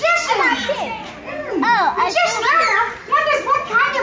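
A crowd of young children in an audience shouting and calling out together, many high voices overlapping.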